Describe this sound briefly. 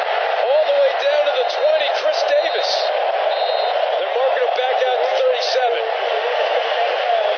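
Loud, continuous stadium crowd noise: many voices blending together without pause.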